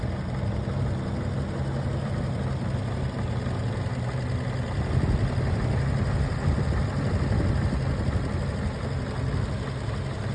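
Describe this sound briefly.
1950 Chevrolet 3100 pickup's inline-six engine idling steadily with the hood open, heard from over the engine bay.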